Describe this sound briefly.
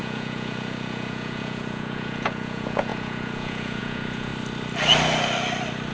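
Bauer portable band saw cutting a steel beam.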